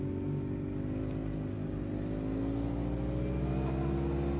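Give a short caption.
Motorcycle engine under steady acceleration.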